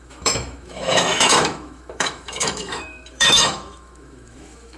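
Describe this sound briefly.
Cooking utensil clattering and knocking against a metal cooking pot.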